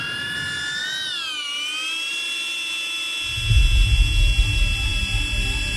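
Small camera drone's propellers running with a high whine that wavers up and dips about a second in, then holds steady; a low rumble joins about halfway through.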